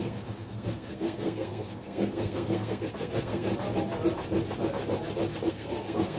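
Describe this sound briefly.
Graphite pencil scratching and rubbing on paper as a drawing is shaded.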